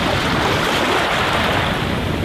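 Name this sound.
aquarium bubbles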